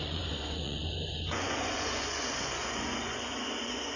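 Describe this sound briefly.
A steady, high-pitched chorus of insects that carries on throughout.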